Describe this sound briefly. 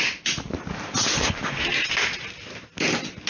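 Toy trains and track pieces being handled: irregular clacks and knocks of the toys knocking together and onto the table.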